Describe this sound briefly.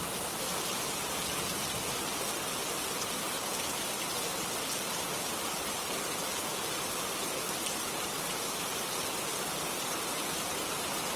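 Steady rain falling on wet paving stones, an even hiss of drops with no change in strength.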